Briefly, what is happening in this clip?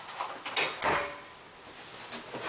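Wooden elevator machine-room door being shut.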